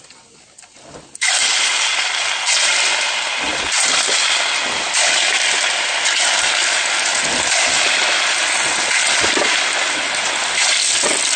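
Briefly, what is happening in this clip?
Spinach-batter fritters (palak bonda) deep-frying in hot oil.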